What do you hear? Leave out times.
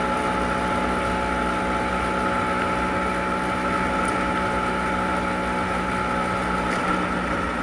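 Vespa PX 150 scooter's single-cylinder two-stroke engine running steadily while riding along.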